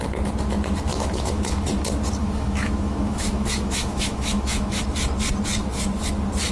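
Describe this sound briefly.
Pressed eyeshadow being scraped and crumbled out of its palette pans with a small tool: dry scratching and rasping strokes.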